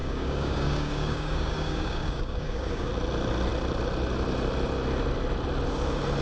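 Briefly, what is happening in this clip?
A Chinese-made motorcycle's engine pulling away and accelerating through the gears.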